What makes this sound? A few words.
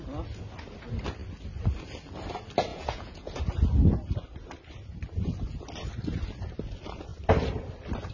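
footsteps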